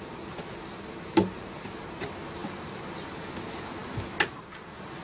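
A few sharp knocks and clicks as the aluminium strip and the wooden hive box are handled: one about a second in, then several close together near the end, over a steady background hiss.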